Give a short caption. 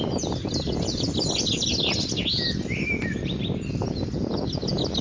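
Outdoor birdsong: several birds chirping and giving fast high trills again and again, over a steady low background noise.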